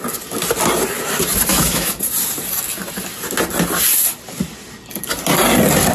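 A knife slitting packing tape on a cardboard box, with the box being handled: scattered scrapes, rustles and light knocks, and a louder rustle of cardboard near the end.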